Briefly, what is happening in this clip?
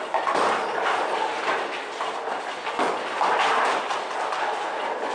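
Bowling alley noise: balls rolling down the lanes and pins clattering, with several sharp knocks through the din.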